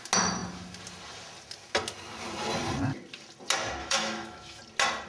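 A metal utensil stirring and tossing spaghetti in an enamelled pot, knocking sharply against the pot about five times at irregular intervals, the first knock ringing briefly.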